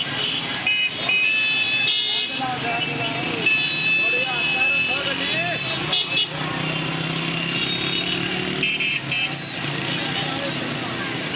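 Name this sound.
vehicle horn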